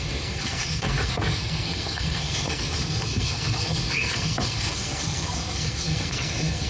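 A few faint, scattered taps and knocks from a dog's paws on wooden deck boards, the loudest about a second in, over a low steady outdoor background.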